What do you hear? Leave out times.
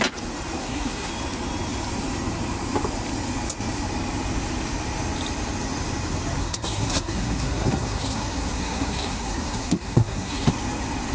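Steady road traffic noise with scattered sharp clinks and knocks.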